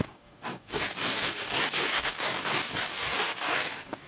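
Plastic stretch wrap crinkling and rustling as it is pulled off a boxed inverter, with a short squeak or knock of a foam packing block right at the start.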